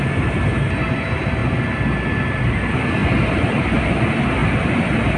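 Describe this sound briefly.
Helicopter cabin noise heard from inside in flight: a steady engine drone over a fast, low rotor beat.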